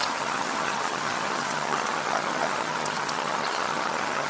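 Steady outdoor background hiss, with a few faint clicks and ticks scattered through it.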